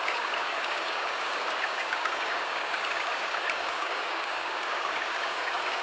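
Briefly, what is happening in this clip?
Steady rushing water, like a gushing flood.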